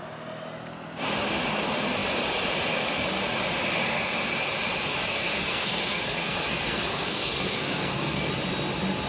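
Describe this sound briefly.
Steady background noise.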